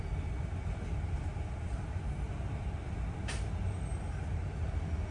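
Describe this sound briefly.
Double-decker bus in motion, heard from inside on the upper deck: a steady low engine and road rumble with a faint constant high whine.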